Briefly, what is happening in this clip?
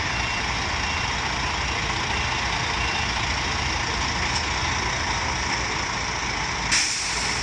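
Large coach's diesel engine running at low speed while it manoeuvres.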